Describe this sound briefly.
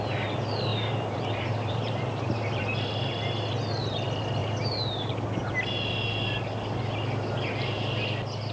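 Frogs calling in a wetland chorus: many short calls repeated and overlapping throughout, with a few quick downward-sliding calls in between.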